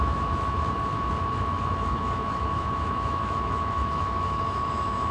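Outdoor air-conditioning condenser units running: a steady fan and motor hum with a constant high-pitched whine over it.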